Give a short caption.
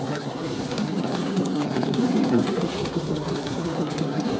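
Steady low rumble of a car driving on wet city streets, heard from inside the cabin, with rain on the windshield and the wipers running.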